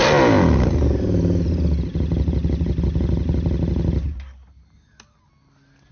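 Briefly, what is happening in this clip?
KTM 1290 Super Duke R's V-twin engine, breathing through an Austin Racing exhaust can and link pipe, idling very loudly and blipped hard several times.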